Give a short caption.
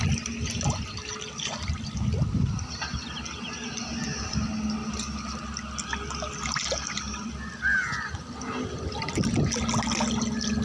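Pond water trickling and splashing as a shoal of magur catfish (walking catfish) moves and surfaces among bubbles, with a faint low steady hum underneath.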